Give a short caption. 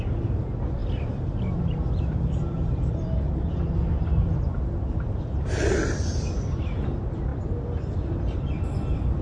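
Outdoor beach ambience.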